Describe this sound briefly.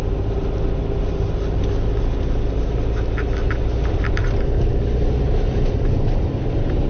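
Fiat Ducato van heard from inside its cab while driving: a steady engine hum over a continuous low road rumble.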